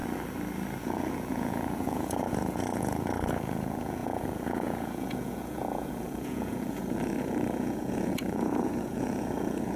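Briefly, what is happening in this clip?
A group of young kittens purring together close to the microphone, a steady continuous rumbling purr, with a few knocks mixed in.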